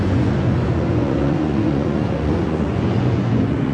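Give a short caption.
Steady city street traffic noise.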